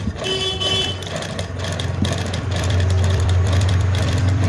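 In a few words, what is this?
sewing machine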